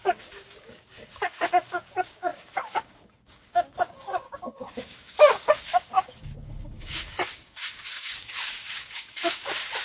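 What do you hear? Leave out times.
Several hens clucking in many short, low calls while scratching and pecking through wood chips, with a high hiss coming and going in bursts.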